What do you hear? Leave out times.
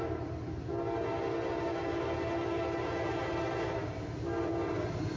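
Norfolk Southern freight train's diesel locomotive blowing its horn as it approaches.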